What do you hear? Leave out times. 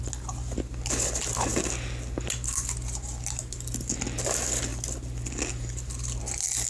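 Close-miked popcorn eating: irregular crunching and crinkling crackles.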